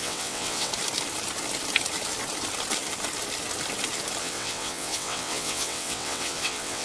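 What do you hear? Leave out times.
Steady rainfall: an even, continuous hiss of rain with sharp single drop hits every so often.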